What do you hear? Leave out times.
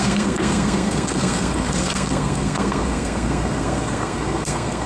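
Wooden spatula stirring dry-roasting lentils, rice and dried red chillies in a metal kadai: a handful of scattered clicks and scrapes over a steady hiss.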